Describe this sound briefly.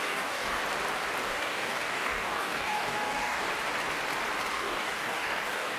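Large concert-hall audience applauding steadily.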